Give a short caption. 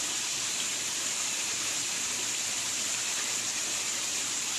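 Steady, even rush of running water in a koi holding tank.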